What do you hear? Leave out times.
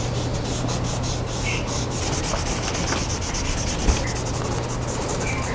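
Yellow chalk pastel stick scratching and rubbing back and forth across paper in steady strokes.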